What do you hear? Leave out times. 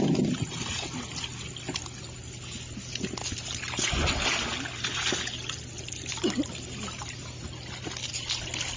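Shallow lagoon water trickling and lapping among heaps of oyster shells, with scattered sharp clicks of shells knocking and knives prying oysters open.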